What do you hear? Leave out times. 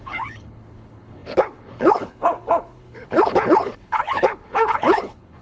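A low steady hum.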